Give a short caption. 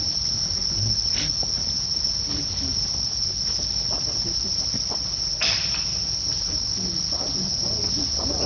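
Steady high-pitched drone of insects, unbroken throughout, with several sharp clicks scattered through it.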